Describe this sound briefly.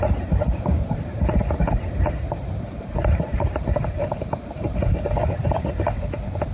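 Small waves lapping and slapping against a rocky riverbank, with many irregular short splashes over a low wind rumble on the microphone.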